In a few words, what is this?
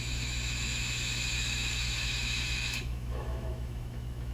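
vape tank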